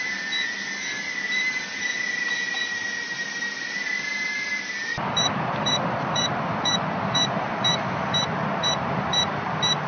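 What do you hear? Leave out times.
Furibee H801 mini quadcopter hovering: a steady high motor whine that wavers slightly.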